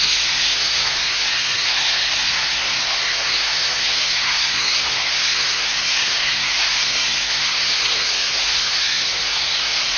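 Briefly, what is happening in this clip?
Waterfall pouring right in front of the microphone, heard from behind the falling curtain of water.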